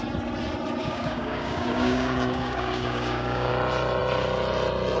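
Giant-scale radio-controlled Yak 54 aerobatic plane flying overhead, its Valach 420 petrol engine and propeller droning. The drone grows louder about one and a half seconds in and holds a steady note.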